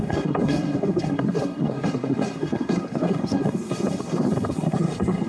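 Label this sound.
train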